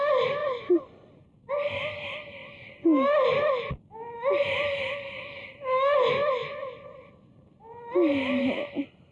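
A woman crying: high-pitched, wavering sobbing wails in about seven short bursts with pauses between them.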